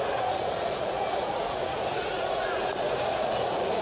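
Steady murmur of a ballpark crowd, with a single sharp pop about three seconds in as a pitched baseball lands in the catcher's mitt.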